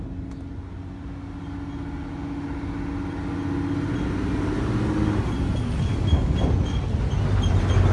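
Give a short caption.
A motor vehicle approaching on the road and passing close.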